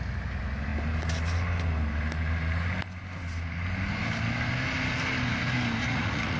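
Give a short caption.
A 4x4 pickup truck's engine working up a steep rocky dirt slope, revving up and down as it climbs, growing louder as the truck draws near.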